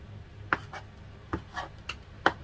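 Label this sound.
knife chopping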